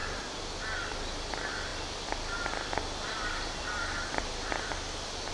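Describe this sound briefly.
Kitten purring, a low rumble that swells and fades in a steady rhythm. Birds call in the background.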